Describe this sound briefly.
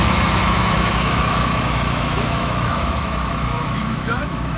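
Road traffic: a steady engine drone.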